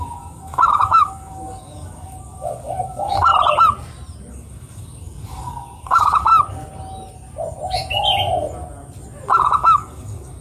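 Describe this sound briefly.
Local Javanese zebra dove (perkutut) cooing over and over.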